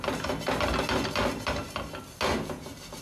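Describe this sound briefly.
A pastry brush stroking butter across a non-stick frying pan to grease it against sticking.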